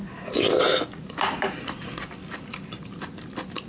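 A person eating spicy soft-tofu noodle soup close to the microphone: a brief slurp about half a second in, then chewing with a few sharp wet mouth clicks.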